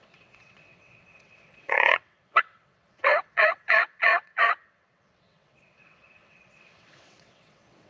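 Turkey yelping on a Bone Collector Ridge Strutter diaphragm mouth call: one longer note and a short one about one and a half seconds in, then five evenly spaced yelps in quick succession, each with a break in pitch.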